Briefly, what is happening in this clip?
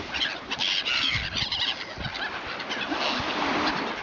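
A flock of gulls calling in many short, repeated squealing cries over the wash of small waves at the shoreline, with wind buffeting the microphone.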